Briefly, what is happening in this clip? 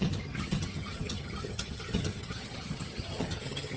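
Water running out of a Worcester boiler's flat expansion vessel into a bucket as the vessel is pumped back up with air, with about five irregular low thumps from the pump strokes.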